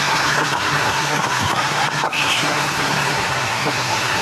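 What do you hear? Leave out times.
Motor vehicle engine running steadily while riding along a road, with wind and road noise.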